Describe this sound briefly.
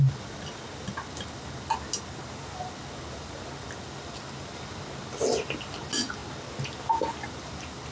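Sparse light clicks and taps of metal tongs and chopsticks against the grill pan and dishes.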